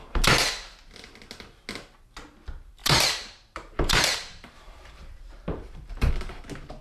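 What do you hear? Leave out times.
Milwaukee 18-gauge cordless finish nailer firing single brads into window casing trim.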